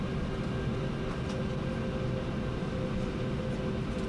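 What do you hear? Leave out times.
Airbus A321's IAE V2500 engines at idle, heard inside the cabin: a steady rumble with a faint engine whine that drifts gently up and down, and a few small clicks.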